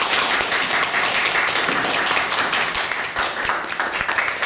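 Audience applauding, a dense patter of clapping that thins out and fades near the end.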